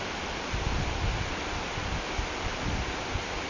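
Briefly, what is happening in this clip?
Heavy rain pouring steadily onto tree leaves, an even hiss, with low gusts of wind buffeting the microphone now and then.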